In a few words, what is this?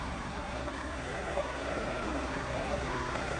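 pressure washer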